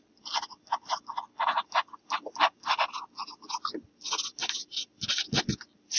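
Ballpoint pen writing on paper: a quick run of short scratchy strokes as a short phrase is handwritten. A louder brief hiss comes near the end.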